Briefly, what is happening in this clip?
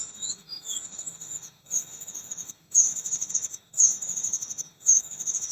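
Cuckoo chick begging.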